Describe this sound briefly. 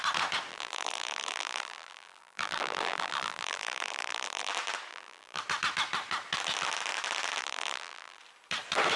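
Fireworks going off.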